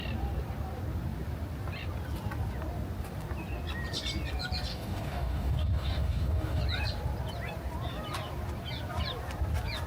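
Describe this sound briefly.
Birds chirping and calling in many short, mostly falling notes, scattered through the whole stretch, over a low steady rumble.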